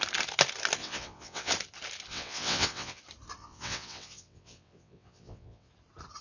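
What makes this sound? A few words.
plastic bag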